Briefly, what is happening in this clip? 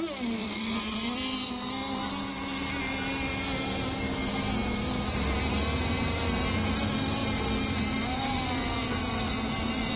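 Radio-controlled model speedboat motor whining as the boat runs across the water.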